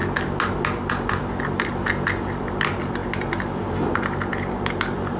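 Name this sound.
plastic toys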